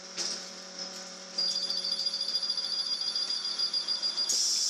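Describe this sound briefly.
Škoda 15TR trolleybus standing at a stop with its onboard equipment humming steadily.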